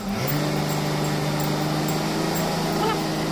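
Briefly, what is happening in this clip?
A motor or engine running steadily with a low hum.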